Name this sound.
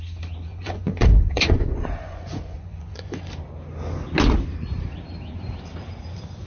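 car door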